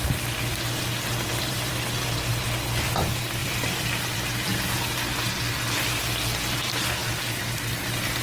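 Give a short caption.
Mutton pieces with onions and whole spices sizzling as they fry in oil, stirred with a silicone spatula, with scattered small clicks.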